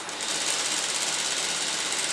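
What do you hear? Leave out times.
Industrial single-needle lockstitch sewing machine running at speed, top-stitching a folded fabric strip.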